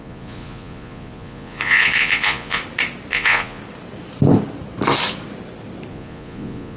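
Hands handling a satin ribbon bow on a table: a quick run of small crackling clicks, then a single low thump about halfway through, followed by a brief rustle.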